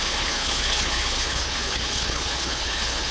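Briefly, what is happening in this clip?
Road traffic at an intersection: a steady low rumble of engines and tyres.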